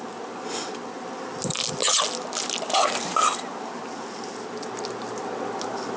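Thick, wet zucchini and ground-meat batter handled by hand and dropped into an oiled frying pan: a few short crackling, squelching bursts about two and three seconds in and again near the end.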